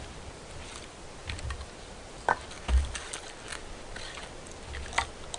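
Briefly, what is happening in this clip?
Split firewood pieces knocking together as an armload is gathered, in scattered sharp wooden clacks, over footsteps crunching in snow.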